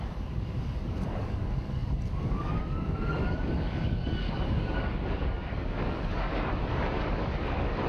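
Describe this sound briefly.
A Boeing 737 MAX 9's two CFM LEAP-1B turbofan engines running as the airliner flies past overhead and away. The jet noise is steady and loud, with a low rumble.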